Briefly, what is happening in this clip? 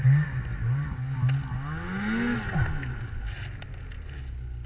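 Ski-Doo 800 two-stroke snowmobile engine revving up and down under way through deep snow.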